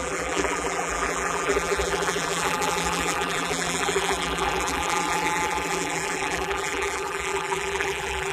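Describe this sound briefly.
Diesel engine of a single-drum road roller running close by, low and steady.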